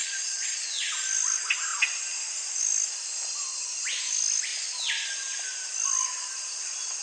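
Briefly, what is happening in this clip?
Birds calling over a steady high insect drone.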